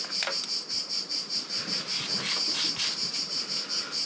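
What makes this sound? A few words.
cricket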